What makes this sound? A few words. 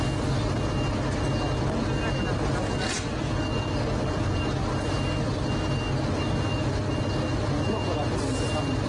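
fire engine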